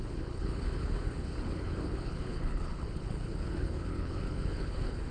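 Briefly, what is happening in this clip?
Automatic scooter riding slowly in heavy traffic, heard from a microphone on the bike: a steady rumble of engine and road noise.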